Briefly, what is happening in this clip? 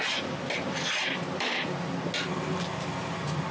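Metal spatula scraping and pushing pav bhaji across a large flat steel griddle.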